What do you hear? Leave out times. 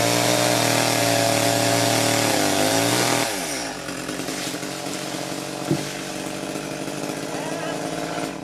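Two-stroke chainsaw being throttled up again and again as it cuts, the engine pitch rising and falling, dropping back to idle between runs.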